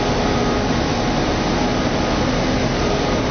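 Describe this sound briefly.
Steel-pipe polyethylene coating line running: the extruders and the pipe turning on its roller conveyor make a loud, steady machine noise with several steady hums.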